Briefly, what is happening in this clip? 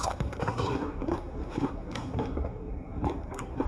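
Crisp fried corn tostada being bitten and chewed close to a clip-on microphone: a run of sharp, irregular crunches.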